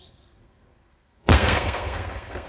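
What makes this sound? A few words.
firework shell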